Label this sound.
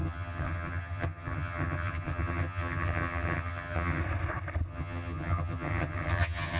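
surf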